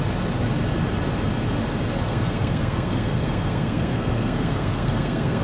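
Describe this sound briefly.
Steady, loud cabin noise of a Bell 407 helicopter in flight, heard from inside the cockpit: the turbine engine and rotors run without change, with a few faint steady high-pitched tones over the low noise.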